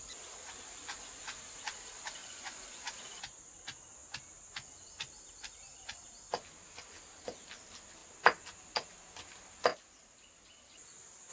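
Stone pestle pounding in a stone mortar: a regular tapping of roughly two to three strokes a second, with a few much louder knocks near the end. A steady high hum of insects runs underneath.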